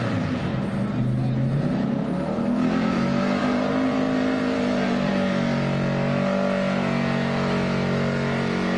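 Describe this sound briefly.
Square-body Chevrolet 4x4 pickup's small-block V8 at full throttle, pulling a weight-transfer sled.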